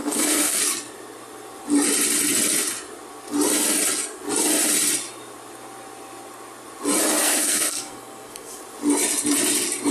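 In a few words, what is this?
sewing machine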